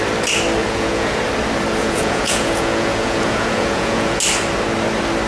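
Steady hum of an electric floor fan, with a short sharp snap three times, about two seconds apart.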